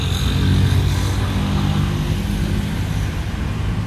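A motor vehicle's engine running with a steady low hum.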